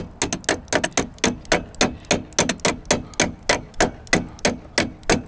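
Rapid light hammer taps, metal on metal, about four a second in a steady run, driving the pin into a car's door check (door stop) so it goes in.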